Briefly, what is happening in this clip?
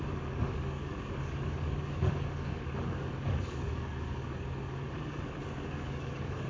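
Garbage truck working down the street: a steady diesel engine drone with several sharp clunks and air-brake hisses.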